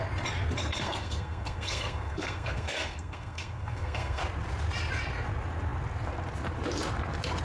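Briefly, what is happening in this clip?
A metal utensil clinking and knocking against an aluminium pot as spaghetti is stirred into boiling water, in short irregular clinks.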